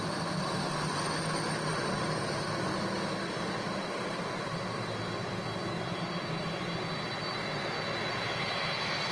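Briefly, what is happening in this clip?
Boeing 767-300ER's two turbofan engines running at low taxi power as the airliner rolls close by, a steady jet whine with a high tone.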